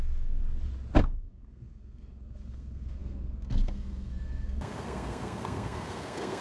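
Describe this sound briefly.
A pickup truck driving on a gravel road.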